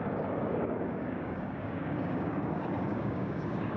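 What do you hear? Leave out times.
A formation of five F/A-18 Super Hornet-type jets, each with twin F414 turbofans, passing overhead.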